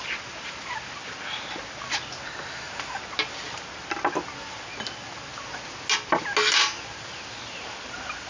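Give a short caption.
Salmon-head pieces being handled on a wooden cutting board, with a few sharp knocks.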